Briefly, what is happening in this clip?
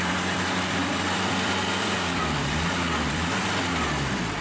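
Kubota B2910 compact tractor's three-cylinder diesel engine running steadily.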